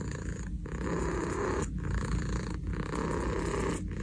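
Domestic cat purring while its head is brushed. The purr is quiet and breaks briefly about once a second with each breath.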